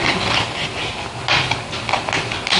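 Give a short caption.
Thin clear plastic face shield visor handled and picked at with the fingers while its protective film is peeled off: scattered sharp plastic clicks and crackles at irregular intervals.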